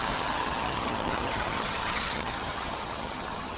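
Steady hiss of street traffic, car tyres on wet, slushy pavement.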